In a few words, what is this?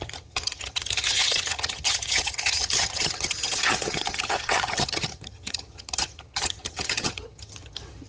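pack wrapper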